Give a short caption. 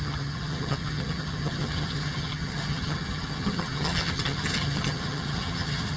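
Jeep Wrangler YJ running at low revs as it crawls over a rocky trail, with tyres crunching and popping over loose stones.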